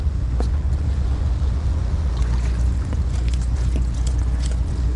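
Wind on the microphone, a steady low rumble, with faint scattered clicks over it.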